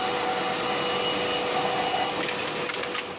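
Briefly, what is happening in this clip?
Large-format CNC jigsaw's reciprocating blade sawing through thick wooden boards.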